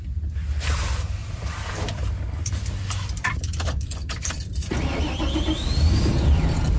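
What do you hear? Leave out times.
Keys jingling and clicking.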